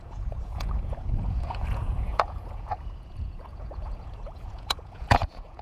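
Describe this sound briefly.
Wind buffeting the microphone over water lapping, broken by a series of sharp clicks and knocks.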